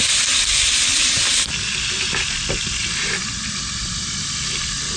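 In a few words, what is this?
frying bacon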